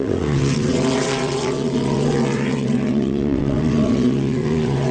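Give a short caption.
V8 jet sprint boat engine running hard around the course, its revs rising and falling again and again as the boat accelerates and backs off through the turns.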